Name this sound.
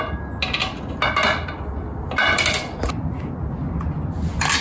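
wrench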